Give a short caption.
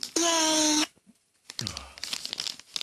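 Paper packaging crinkling and rustling as it is handled and pulled apart by hand.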